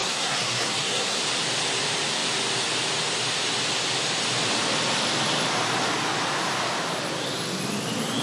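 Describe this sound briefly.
Light modified pulling tractor's engines running loud.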